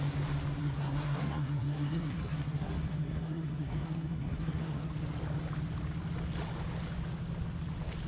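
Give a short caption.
A steady low engine drone, holding one pitch throughout, over a haze of wind and water noise.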